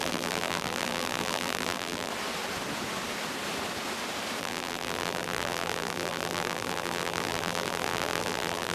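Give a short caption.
Waterfalls swollen with spring snowmelt, a loud, steady rush of falling and churning water.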